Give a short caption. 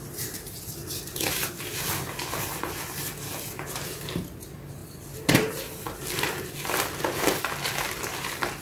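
Hands crushing and crumbling coloured reformed gym chalk blocks filled with black paste.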